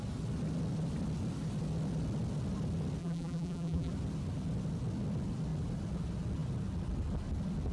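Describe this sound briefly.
A loud, steady low rumbling drone that the recorder takes for a strange noise coming from the sky.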